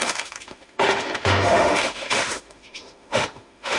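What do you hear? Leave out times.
Parchment paper rustling and crinkling in several short, irregular bursts while a cake is turned out of its baking pan onto it.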